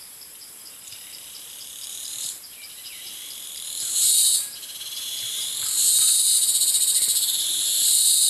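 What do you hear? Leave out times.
Insects calling.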